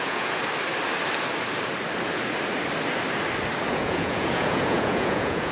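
Ocean surf washing onto a sandy beach, a steady rush of breaking waves that swells a little about three and a half to four and a half seconds in, with some wind on the microphone.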